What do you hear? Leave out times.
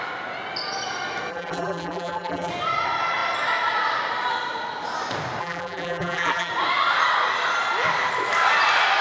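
Indoor volleyball rally: a few sharp ball hits against players' and spectators' calls and shouts, echoing in a large gym.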